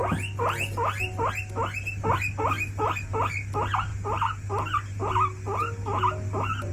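Guinea pig wheeking: a rapid run of short, rising squeals, about three a second, a demanding call.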